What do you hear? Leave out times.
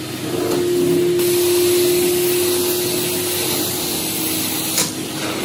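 Ashbys Enforcer carpet extraction machine running, its vacuum motors giving a steady whine over the rush of air sucked in through the floor wand as it is drawn across carpet.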